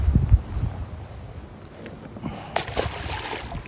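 A largemouth bass splashing into the pond as it is released: one short splash about three seconds in.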